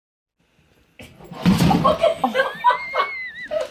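People laughing, starting after a sudden loud thump about one and a half seconds in. The first second is silent. A thin high-pitched squeal runs through the laughter.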